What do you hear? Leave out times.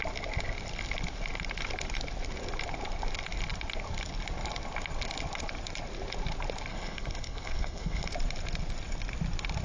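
Water moving around a GoPro sealed in its waterproof housing and held underwater: a muffled, steady wash of water with many scattered sharp clicks and crackles.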